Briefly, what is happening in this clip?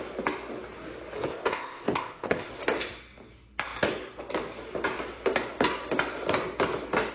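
Hockey stick blade and a dryland puck clacking on plastic shooting tiles during fast stickhandling.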